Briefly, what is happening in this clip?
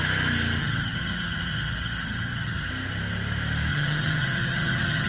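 Jeep Wrangler engine revving hard in three surges, its tyres spinning and slinging mud with a steady hiss as it struggles, bogged down in a deep mud hole. The revs drop back between surges.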